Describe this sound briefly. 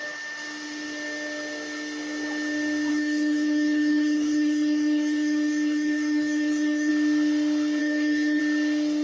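CNC router spindle running at high speed with its bit cutting a PVC board, a steady two-tone whine over cutting noise.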